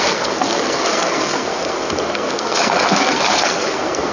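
River water running steadily, with a few faint clicks and knocks.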